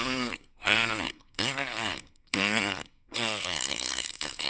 Sound effects > Human sounds and actions
wet fart sounds
Made this with my mouth :D